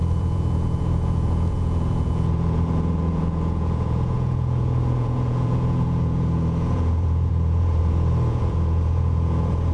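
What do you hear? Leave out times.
Piper Dakota's six-cylinder Lycoming engine and propeller running at takeoff power, a steady drone through the takeoff roll and climb-out.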